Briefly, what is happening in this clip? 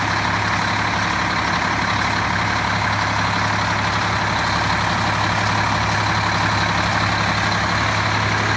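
A fire engine's diesel engine idling steadily.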